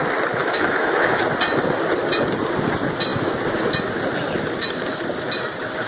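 Miniature ride-on railway car rolling along small-gauge track: a steady rumble of steel wheels on rail, with a sharp click a little more than once a second as the wheels cross rail joints.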